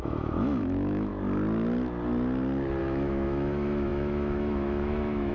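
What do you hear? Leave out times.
Motorcycle engine pulling away.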